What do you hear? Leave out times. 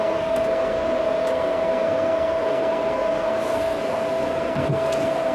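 Steady whirring hum with a constant whine, like a small fan motor, running throughout.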